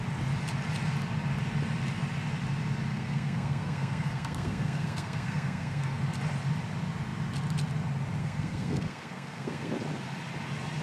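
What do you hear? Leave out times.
Hitachi EX200 excavator's diesel engine running steadily as the bucket digs in the river.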